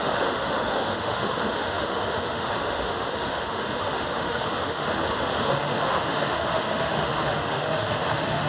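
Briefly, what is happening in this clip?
Fast, flooded river water rushing and churning beneath a bridge, a steady, loud wash of noise.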